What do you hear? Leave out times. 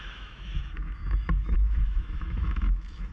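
Wind rushing and buffeting over a paraglider's camera microphone during launch, with gusty low rumbles. A few sharp knocks from the harness and lines against the camera.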